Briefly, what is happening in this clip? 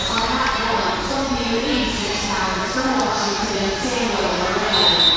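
Crowd chatter from many voices in a large echoing gym.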